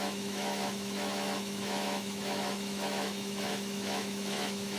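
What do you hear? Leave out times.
Electric motor driving a cloth buffing wheel, running with a steady hum, while a wooden mortar is pressed against the spinning wheel and turned by hand for polishing.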